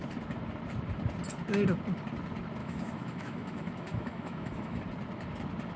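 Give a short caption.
Steady low room hum.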